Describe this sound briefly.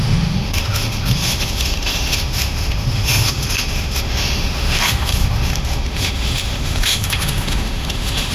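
Plastic instant-noodle packets being torn open and crinkled, with scattered small taps and clicks as dry noodle cakes and seasoning sachets are set on a steel plate.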